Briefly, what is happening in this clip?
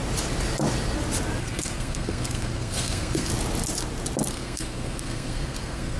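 Irregular small clicks and light taps of a small screwdriver and tiny screws and washers being handled on a work surface, as the side screws of an iPhone 4 are removed. About eight sharp ticks.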